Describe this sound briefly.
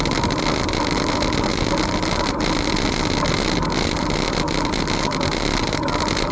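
Steady wind buffeting and rolling noise from a bicycle ridden along a trail, a continuous rumble that rises and falls without a break.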